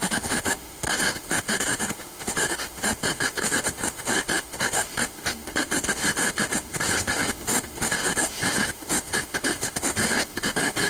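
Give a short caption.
Fountain pen nib scratching faintly across lined paper while writing Korean handwriting, a quick, continuous run of short pen strokes.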